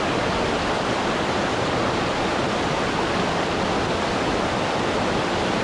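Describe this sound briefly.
Steady, even rushing noise with no changes, heavier in the low and middle range than in the highs: a constant masking noise track for sleep.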